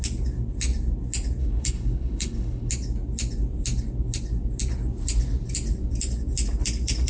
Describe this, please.
Sound effects > Objects / House appliances
OBJOffc-Samsung Galaxy Smartphone, MCU Tiny Scissors, Snipping Nicholas Judy TDC
Tiny scissor snips.